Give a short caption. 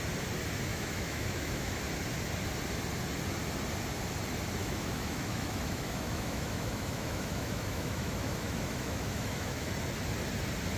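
Steady, loud rush of water from a tall waterfall in flood, swollen by heavy rain.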